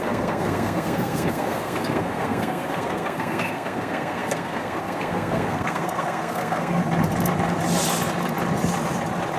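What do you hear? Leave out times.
A steady engine-like drone with a few faint clicks and knocks over it.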